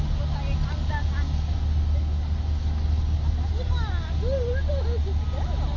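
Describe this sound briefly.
Vehicle engine and road noise heard from inside the cabin while driving: a steady low drone whose pitch steps up and down several times as the engine speed changes. Faint voices can be heard under it.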